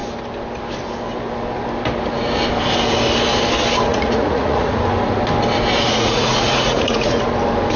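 Hand plane shaving the top edge of a dovetailed drawer side, a steady scraping hiss in long strokes, loudest about two and a half and five and a half seconds in. These are light fitting passes, trimming the drawer to slide snugly in its opening.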